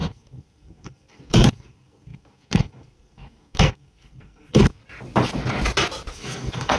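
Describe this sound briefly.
Work noise from fitting hollow-wall anchors into a plasterboard ceiling.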